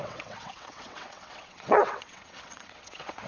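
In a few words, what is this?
dog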